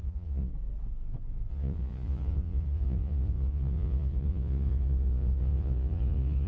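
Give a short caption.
Steady low road rumble heard from inside a car driving on a wet highway: engine and tyres on wet pavement, with some wind noise.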